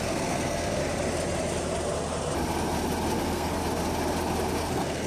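Tractor-driven Kamdhenu thresher running steadily, the drum and fan making a dense rushing noise over the steady drone of the Eicher 485 tractor's diesel engine working under load.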